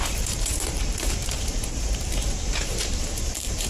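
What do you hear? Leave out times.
Ripe watermelon being broken apart by hand: irregular cracks of rind and flesh splitting.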